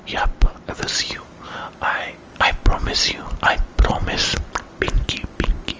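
A man whispering close to the microphone, with small sharp clicks between the words.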